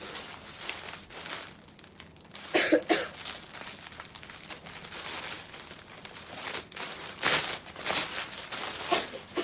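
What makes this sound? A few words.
plastic bag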